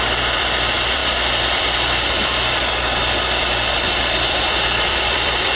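Handheld heat-blower soldering tool blowing steadily while it heats flux-soaked desoldering braid on an IC's pins to wick away solder bridges: a constant hiss with a low hum underneath.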